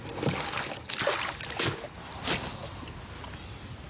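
Water dripping and splashing lightly beside a small boat: four short, soft sounds about two-thirds of a second apart, then quiet.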